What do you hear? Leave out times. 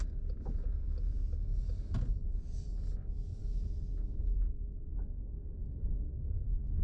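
Cabin sound of a 2020 Chrysler Pacifica Hybrid on the move: a steady low road rumble with the hybrid's electric drive motor whining, its pitch gliding up and down as the van speeds up and slows. Occasional sharp clicks and spells of hiss come through.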